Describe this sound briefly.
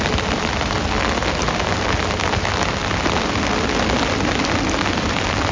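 Steady rain falling on a wet street, an even hiss.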